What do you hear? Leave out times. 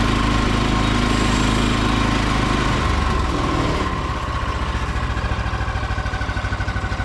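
An engine idling steadily, its low note shifting a few times.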